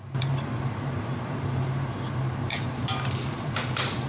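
Metal spoon stirring honey sauce in a stainless steel saucepan, scraping and clinking against the pan, with a few sharp clinks around two and a half and three and a half seconds in. A steady low hum runs underneath.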